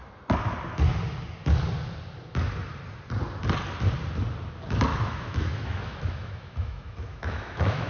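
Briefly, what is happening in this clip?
Basketball bouncing on a hard gym floor.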